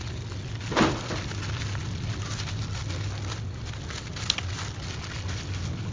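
Plastic bag crinkling and rustling as grease is squeezed by hand from the bag into a grease gun barrel to load the gun, with one louder moment about half a second in. A steady low hum runs underneath.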